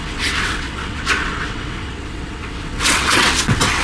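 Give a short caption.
Intermittent rustling and scraping of things being handled, in two spells.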